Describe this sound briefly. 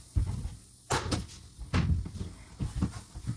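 A series of sharp knocks and thunks from a mallet pounding solid oak floor boards tight and striking a pneumatic flooring nailer to drive nails.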